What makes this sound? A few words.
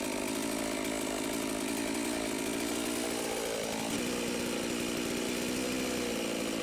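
chainsaw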